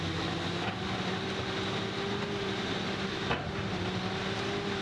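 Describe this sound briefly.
Demolition excavator's diesel engine running under hydraulic load, its pitch wavering slightly as the shear works at the building's concrete and steel, with a few sharp knocks.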